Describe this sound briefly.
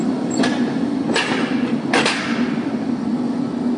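Tatra T3 street tram rolling past on cobbled street track.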